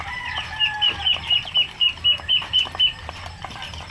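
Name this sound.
chicken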